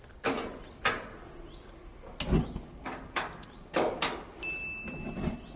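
Plancha grill being handled as it is switched on to preheat: a string of about seven sharp clicks and knocks spaced irregularly, the heaviest a dull knock about two seconds in.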